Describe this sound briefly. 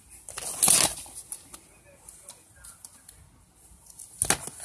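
Plastic DVD cases being handled: irregular clicks, knocks and rattles as cases are picked up and shuffled and a case is opened, with short rustles in between.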